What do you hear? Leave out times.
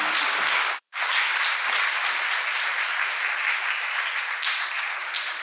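Audience applauding, slowly dying down.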